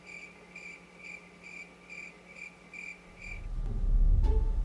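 Cricket chirping, high and even, about two chirps a second, stopping after about three and a half seconds. A loud deep rumble then swells and fades near the end.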